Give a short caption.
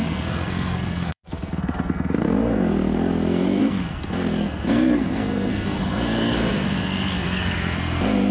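Honda CRF150RB dirt bike's single-cylinder four-stroke engine under way, its pitch rising and falling again and again as the throttle is worked and gears change.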